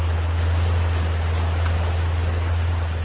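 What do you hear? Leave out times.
Outboard motor pushing a small boat across open water: a steady low engine drone under the rush of water and wind.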